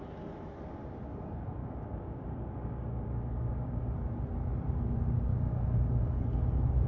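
Audi Q4 Sportback e-tron concept, an electric SUV, driving through a road tunnel: a steady low road-and-tyre rumble that grows louder over the last several seconds as the car comes alongside.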